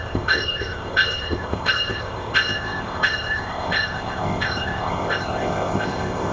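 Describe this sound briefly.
Amtrak Siemens Charger diesel locomotive idling with a steady low hum.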